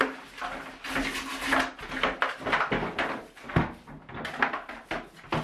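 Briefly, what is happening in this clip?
Hands scrubbing and handling a Henry vacuum cleaner's plastic drum in a bathtub: a busy run of irregular knocks, rubs and plastic clatter against the tub.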